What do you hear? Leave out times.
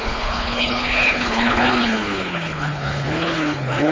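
Peugeot 106 slalom race car's engine revving up and down as it threads through a cone chicane, growing louder as it approaches. The revs drop.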